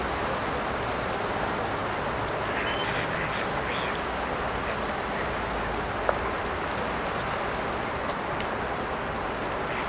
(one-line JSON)
{"title": "ул. Ригачина, Петрозаводск, Респ. Карелия, Россия - On the bridge over the Lososinka river", "date": "2020-02-12 15:36:00", "description": "On the bridge over the Lososinka river, not far from the place where it flows into lake Onega. You can hear the water gurgling, the ice crunching, the ducks quacking, the conversation of men who pass by.", "latitude": "61.79", "longitude": "34.40", "altitude": "23", "timezone": "Europe/Moscow"}